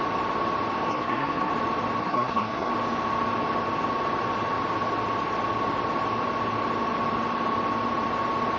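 Cab-less passenger-car ambience of an E233-2000 series electric commuter train standing at its starting station: a steady hiss with a low hum and one steady high tone. The hiss carries some recording noise from a wrong recorder setting.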